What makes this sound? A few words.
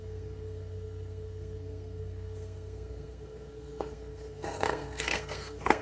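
book page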